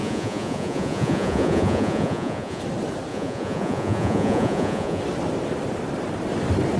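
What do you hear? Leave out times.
Ocean surf.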